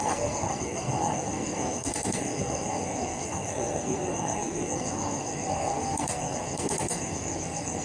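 Computer mouse clicking as folders are opened: about five quick bursts of three or four faint clicks each, spread out, over a faint steady high-pitched tone.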